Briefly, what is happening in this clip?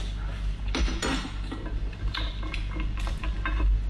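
A metal fork prodding and scraping a whole cooked lobster on a ceramic plate while the shell is handled: irregular clicks and scrapes, with a few sharper knocks.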